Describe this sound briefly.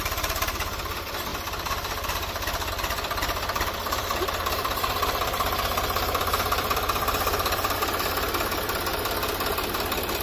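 Swaraj 744 FE tractor's three-cylinder diesel engine running steadily under load, pulling a heavily loaded sugarcane trolley, with a deep, even rumble.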